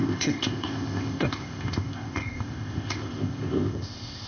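A spoon stirring white glue and water in a glass bowl, clinking and scraping against the glass in irregular sharp clinks. These grow sparser and quieter toward the end.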